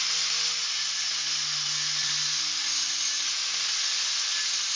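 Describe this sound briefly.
Homemade belt grinder driven by an angle grinder, its abrasive belt grinding the edge of a piece of old circular saw blade.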